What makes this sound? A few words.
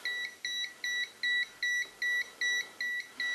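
clamp meter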